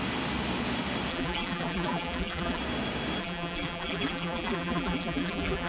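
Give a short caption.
Airbus A380's four jet engines running at taxi thrust as the airliner rolls past: a steady jet rush with a thin high whine over it.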